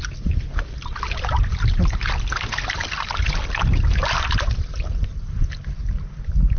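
Water sloshing and trickling as hands grope under submerged stones in a shallow pool, with a louder stretch of splashing about four seconds in.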